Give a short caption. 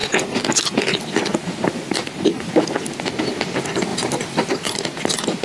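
Close-miked mouth sounds of a person biting and chewing a thick paste, with many small wet clicks and crunchy crackles.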